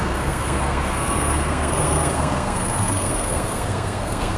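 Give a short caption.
Steady road-traffic noise with the low rumble of passing vehicles, and a few short high-pitched tones over it.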